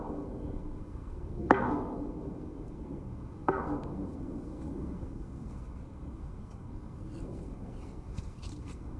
Highfield Campus, Southampton, UK - 015 Sculpture
contact mikes on two of four uprights of Justin Knowles' Steel Forms
University Rd, Southampton, UK, 15 January 2017, ~18:00